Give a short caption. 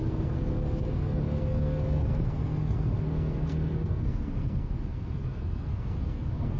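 Lexus SC300's 2JZ inline-six pulling hard through the gears, heard from inside the cabin.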